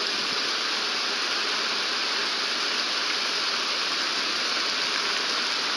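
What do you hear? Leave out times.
Steady rain falling through pine trees, an even hiss with a few single sharp ticks of heavier drops.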